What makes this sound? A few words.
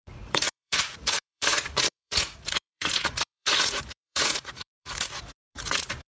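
slime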